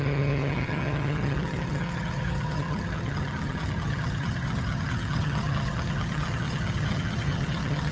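On-board air compressor mounted in a Toyota Land Cruiser 76's front bar running steadily, pumping air down a hose to reinflate the tyres after off-road driving at low pressure. A constant mechanical drone, with a whine on top that fades away over the first few seconds.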